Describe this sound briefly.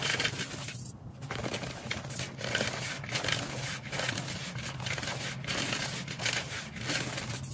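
Hands crushing soft blocks of gym chalk into powder in a wooden bowl: a dense, crumbly crackle with many small cracks. It starts just after the first moment, with two brief lulls early on.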